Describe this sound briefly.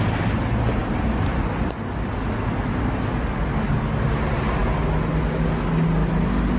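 Street traffic noise.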